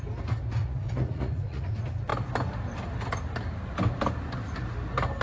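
Narrow-gauge passenger train under way, heard from an open carriage: a steady low rumble with frequent sharp clicks and rattles of wheels over the rail joints, several a second. The train is hauled by a small diesel locomotive.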